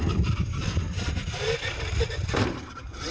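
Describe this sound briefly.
Radio-controlled monster truck's motor whining up and down in pitch as it drives and jumps dirt ramps, with several thuds of landings and tyres scraping over dirt.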